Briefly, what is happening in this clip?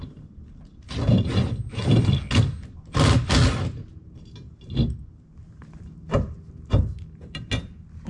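Irregular metal clanks, knocks and scrapes as a steel brace is worked loose and pulled out of a sheet-metal enclosure panel.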